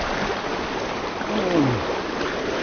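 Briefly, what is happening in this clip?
Shallow, rocky stream rushing and splashing over stones, a steady water noise.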